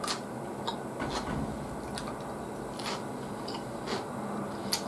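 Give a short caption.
Close-miked chewing of pickled vegetables: many sharp, irregular crunches and mouth clicks over a steady background noise.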